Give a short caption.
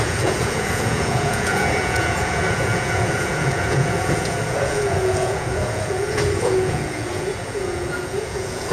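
Kotoden electric train running slowly, heard from inside the cab: wheels clicking over rail joints.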